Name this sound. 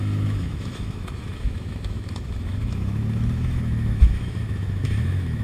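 ATV engine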